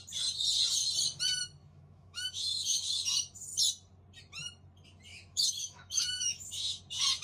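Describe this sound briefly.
Collared lorikeet chicks in a nest box giving rapid, rasping, high-pitched calls.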